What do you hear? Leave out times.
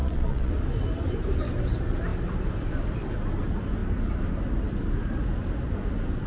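Busy city street ambience: a steady low traffic rumble with passers-by talking.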